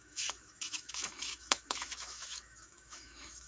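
Pages of a small paper instruction booklet being turned and handled: faint paper rustles and a few light flicks, the sharpest about one and a half seconds in.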